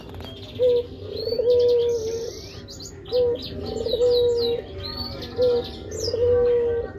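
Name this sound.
finch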